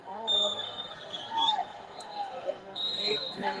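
Shouting voices of coaches and spectators carrying through a large arena hall during a wrestling bout, with a steady high tone twice, about half a second in and again near the end.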